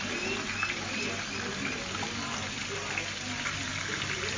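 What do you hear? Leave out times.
Palm oil sizzling and crackling in a frying pan of onions and beef, scattered small pops over a steady low hum.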